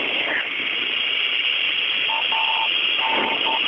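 Steady hiss of a narrow-band space-to-ground radio channel, with no voice on it. About halfway through, a tone starts beeping on and off in uneven pulses.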